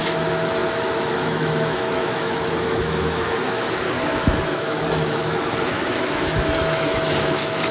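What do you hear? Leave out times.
Shark DuoClean upright vacuum running steadily with its brushroll, sucking confetti and glitter off a rug: a constant motor hum with a steady tone, with bursts of crackling and rattling as debris goes up the nozzle, and a few sharp thumps.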